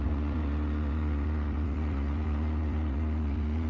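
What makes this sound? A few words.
motorcycle engine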